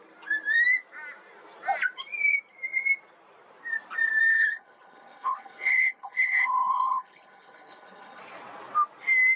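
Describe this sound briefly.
Juvenile pied butcherbird singing: a steady run of short, clear whistled notes, some held and some sliding up or down, with short gaps between them.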